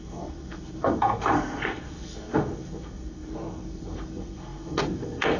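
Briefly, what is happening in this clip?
Billiard balls and cue clicking during play on a carom table.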